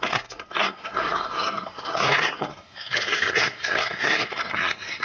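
Clear plastic project bags crinkling and rustling as they are handled, with a few sharp clicks near the start.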